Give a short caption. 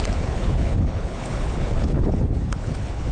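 Wind buffeting the camera microphone: an uneven low rumble that rises and falls over shallow water.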